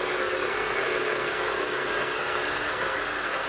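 Mini combine rice mill hulling paddy, driven by its 3 hp electric motor, running steadily and loudly as a mechanical hum with an even rushing noise over it.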